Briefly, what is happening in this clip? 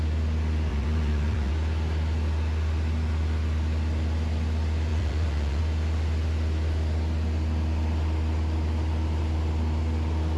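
Single-engine Cessna light aircraft's engine and propeller heard from inside the cabin in flight: a loud, steady drone with a deep hum and a few steady tones above it, holding an even power setting.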